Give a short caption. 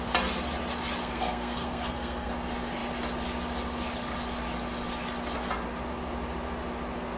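A plastic slotted spoon stirring and scraping a thick cheese sauce in a nonstick saucepan, with occasional light knocks against the pan.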